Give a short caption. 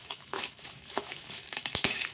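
Metallic foil gift wrap crinkling and crackling in irregular bursts as hands pull it open.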